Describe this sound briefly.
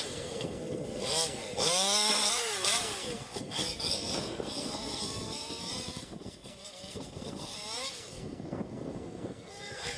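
Large-scale radio-controlled off-road car's motor revving up and down in repeated bursts as the car accelerates and slows while driving over grass.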